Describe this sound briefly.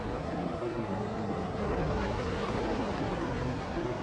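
Steady rush of ocean surf breaking along the shore, with wind on the microphone.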